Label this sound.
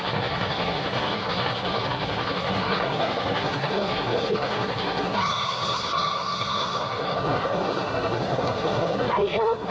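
train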